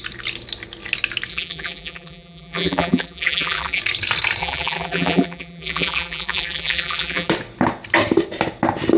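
Zesty Italian dressing poured from a bottle onto shrimp in a bowl, splashing and glugging. A lighter trickle comes first, then two steady pours of a few seconds each, and near the end a run of separate glugs as the bottle empties in spurts.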